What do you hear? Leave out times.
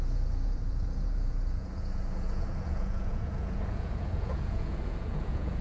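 1966 Triumph Spitfire's four-cylinder engine running under way, heard from the open cockpit with the top down, with wind and road noise.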